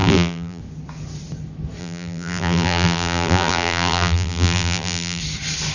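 A plastic zip-lock bag of Oreo cookies being handled and crinkled on a counter: irregular rustles with a sharper knock about three and a half seconds in. A steady low hum sits underneath.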